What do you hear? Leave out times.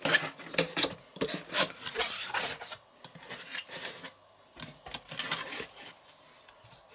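Cardboard box being opened and handled, with irregular rubbing and scraping of cardboard.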